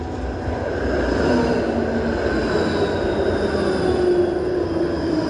Sound effects > Vehicles
Tram sound in Tampere Hervanta Finland